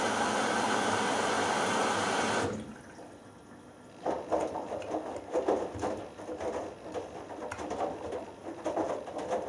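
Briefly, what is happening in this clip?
Hoover Dynamic Next washing machine filling.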